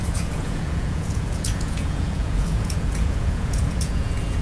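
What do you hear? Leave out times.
Steady low hum of room noise, with a few light clicks scattered through it.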